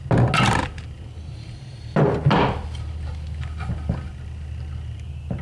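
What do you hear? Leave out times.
Hammer blows on a tool knocking the roller bearings out of the notched front output shaft rear bearing in an NP208 transfer case rear cover.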